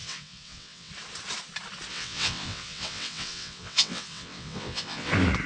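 A metal mug and pot are handled at a steaming cast iron stew pot, making scattered light clicks and knocks, with one sharp clink about three and a half seconds in. A short grating scrape follows near the end.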